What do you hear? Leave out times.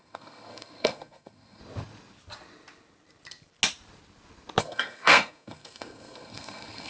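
Cardboard kit box being cut open with a hobby knife and handled: a string of sharp snaps and scrapes of cardboard.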